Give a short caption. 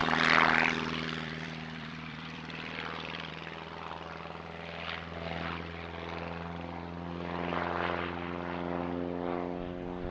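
Propeller biplane engine flying past.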